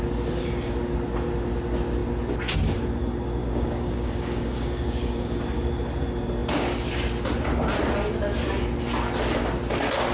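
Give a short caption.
Household items being carried in and set down.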